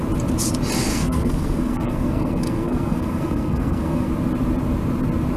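Steady low background hum with faint held tones, unchanging throughout, and a brief soft hiss about half a second in.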